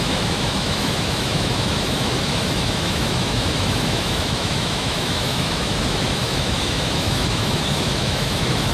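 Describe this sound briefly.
Steady, even rushing outdoor ambience.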